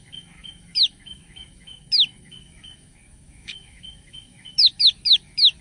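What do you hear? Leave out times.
Female common tailorbird giving its fear/alarm call: sharp, high falling chirps, first a quick burst of four or five.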